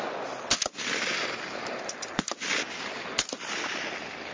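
Suppressed 7.62 mm H&K M110A1 semi-automatic rifles firing several single shots at irregular intervals, each sharp report trailing off in a long echo.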